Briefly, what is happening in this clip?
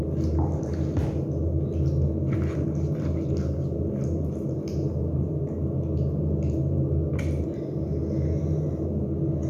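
Wet squelching of raw marinated chicken pieces and vegetables being stirred with a silicone spatula in a plastic bowl, with scattered short clicks and taps of the spatula against the bowl. A steady low hum runs underneath.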